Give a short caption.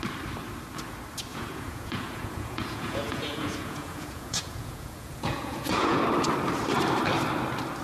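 Tennis ball bounced on an indoor court several times before a serve.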